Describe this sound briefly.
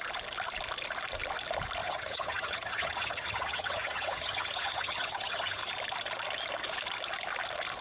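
Garden fountain birdbath trickling steadily, a thin stream of water splashing from the upper basin into the lower bowl.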